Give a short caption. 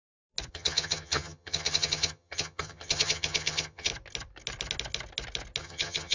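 Manual typewriter typing.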